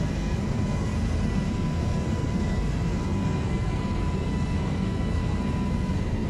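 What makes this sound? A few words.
helicopter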